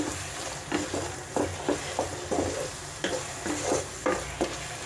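A wooden spatula stirring a thick masala paste with green peas in a nonstick kadai, in irregular scraping and tapping strokes about twice a second, over a faint sizzle of the paste frying in its oil.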